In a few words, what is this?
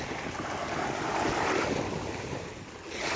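waves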